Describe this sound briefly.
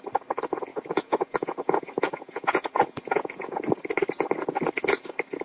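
Metal spoon stirring and scraping crystals against the inside of a glass beaker.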